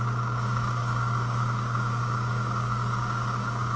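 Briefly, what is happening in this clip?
Steady background hum and hiss.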